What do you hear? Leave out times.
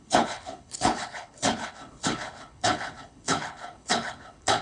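Knife chopping on a wooden cutting board: a few scattered knocks.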